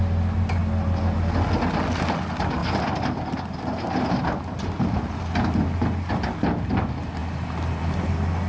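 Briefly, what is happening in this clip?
Diesel engine of a Shantui DH17C2 bulldozer running steadily under load while stones clatter and knock as they are pushed.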